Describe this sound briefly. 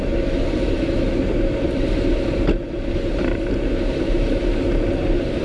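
Steady drone of a C-130 Hercules's four turboprop engines with wind rushing past the open jump door, heard from the door in flight.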